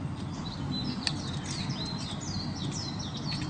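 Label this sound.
bird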